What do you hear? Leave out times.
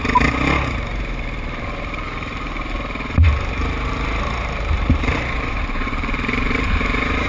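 Dirt bike engine running and revving while riding a dirt track.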